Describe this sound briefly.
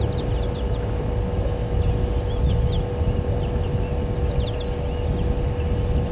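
Outdoor bush ambience.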